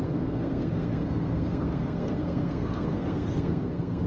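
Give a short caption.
Steady roar of a Boeing 737 airliner cabin in flight, jet engine and airflow noise with a constant low hum, heard from a window seat over the wing during descent.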